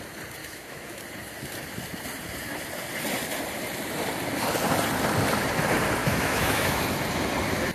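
Small ocean waves washing in over shallow water, the surf noise swelling to a loud rush and then cutting off suddenly near the end.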